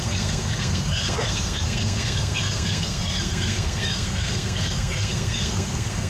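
Birds chirping: a quick run of short, high chirps that stops near the end, over a steady low rumble.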